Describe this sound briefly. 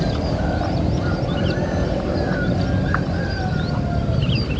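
Rice-paddy ambience: small birds chirping and whistling in many short, high calls over a low, steady rumble.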